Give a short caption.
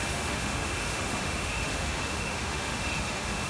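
A steady, fluctuating low rumble with a faint thin high tone held above it.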